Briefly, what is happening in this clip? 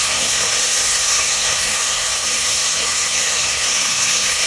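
Chopped raw potatoes dropped into hot oil and spices in a pressure cooker pan, the oil sizzling.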